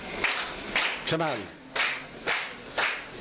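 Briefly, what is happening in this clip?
Scattered hand clapping, about a dozen sharp claps at irregular intervals, between short phrases of a man's voice over a microphone.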